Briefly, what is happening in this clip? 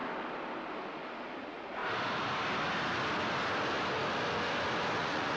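Loud, steady rushing noise of heavy shipyard work, the din that leaves the ears humming.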